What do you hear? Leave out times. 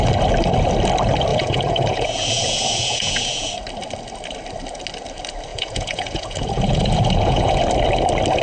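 A scuba diver breathing through a regulator underwater, about four slow breaths.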